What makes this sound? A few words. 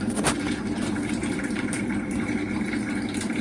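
room tone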